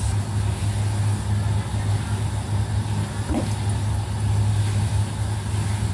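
A steady low hum runs throughout, with one short splash about three and a half seconds in as a slab of raw beef goes into the water in a stainless steel wok.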